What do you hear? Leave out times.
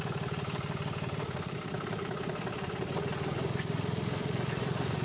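John Deere 5310 tractor's three-cylinder diesel engine running steadily as the tractor is driven, heard from the driver's seat.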